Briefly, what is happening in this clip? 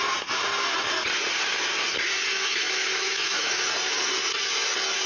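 Small electric mini vegetable chopper running: a steady whir of its motor and spinning blades.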